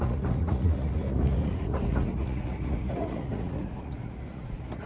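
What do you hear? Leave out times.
Ride noise inside the cab of a lowered electric kei mini truck on the road.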